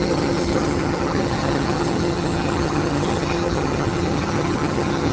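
Heavy diesel road-paving machinery running steadily: an asphalt paver laying asphalt while pushing the dump truck that feeds it.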